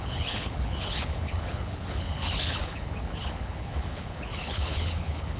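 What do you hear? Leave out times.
Small electric Axial SCX24 Deadbolt RC rock crawler climbing over rock: many short, irregular bursts of high motor and gear whine as the throttle is worked, with tyres scrabbling on stone. A steady low rumble runs underneath.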